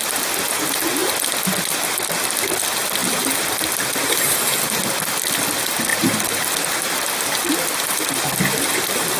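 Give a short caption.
Underwater coral-reef ambience: a steady crackling hiss made of many small, irregular clicks, with faint low gurgles now and then.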